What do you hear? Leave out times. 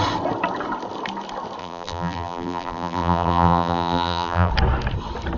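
Underwater breathing of a scuba diver.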